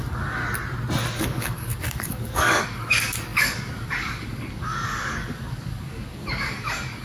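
Harsh bird calls repeating every second or so in woodland, with a few sharp clicks close by, the loudest about two and a half seconds in.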